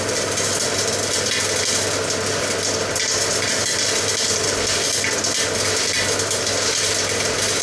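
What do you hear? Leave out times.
Chicken legs sizzling in a cast-iron grill pan, a steady frying hiss with many small crackles.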